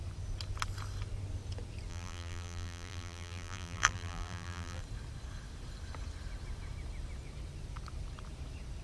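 Pond-bank ambience: a steady low rumble on the microphone, faint bird chirps, and a few sharp clicks from handling a spinning rod and reel during a cast and retrieve. The loudest click comes about halfway through.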